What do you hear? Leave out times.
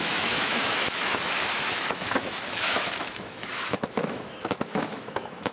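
Fireworks display: aerial shells bursting one after another in a continuous barrage of sharp reports.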